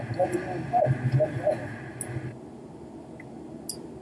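Low, faint background: a few short, faint voice-like sounds over a steady hiss that cuts off about two and a half seconds in, then a single sharp click of a computer mouse near the end.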